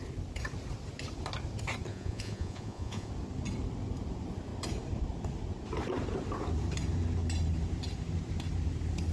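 Irregular light metallic clinks and clicks, with one louder knock a little past the middle; a low engine hum comes in soon after and carries on.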